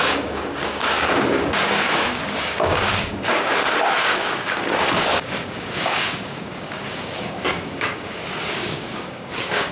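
Rustling and rummaging in a nylon backpack as gear is unpacked: irregular scrapes and rustles of fabric and straps, with a sharp knock about two and a half seconds in.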